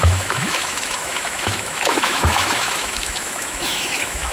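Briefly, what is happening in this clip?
Water splashing from a person swimming in a river.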